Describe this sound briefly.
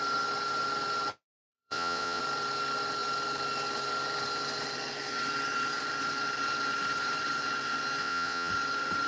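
Electric mixer motor running steadily with a high whine as its beaters whip cream toward butter.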